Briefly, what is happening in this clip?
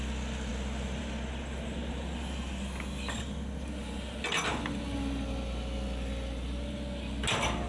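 Kobelco SK135SR excavator's diesel engine running steadily under load as it digs and spreads soil.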